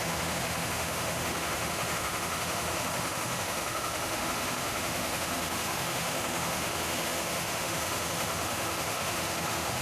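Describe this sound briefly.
Toyoda FA450 III CNC horizontal machining center running under power, its spindle turning a small tool with no cut being made: loud steady machine noise with a dense, fast rattle.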